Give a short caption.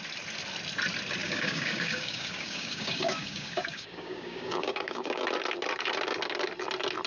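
Water running from a kitchen faucet into a small sink while a pot is washed, with scattered knocks and clinks of the pot and utensils.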